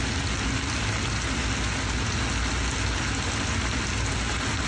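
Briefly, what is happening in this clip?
A steady hiss that keeps the same level throughout.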